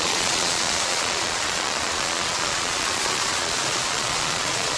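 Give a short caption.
Steady rush of falling water from a waterfall, an even hiss and roar with no break.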